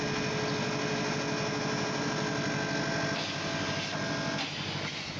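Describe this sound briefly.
Machinery running with a steady hum, with scattered knocks and clatter of metal handling.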